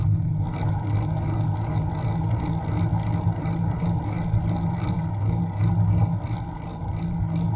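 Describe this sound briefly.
Steady, loud rumble of wind and road vibration on a bike-mounted action camera's microphone as the bicycle rolls along.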